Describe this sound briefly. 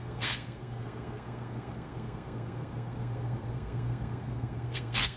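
Short hissing spray blasts into a carburettor being cleaned.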